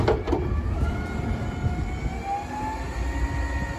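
Front-loader garbage truck lifting a container overhead: the engine revs and the hydraulic whine rises and then holds steady over a low engine rumble, with a few metal clanks near the start.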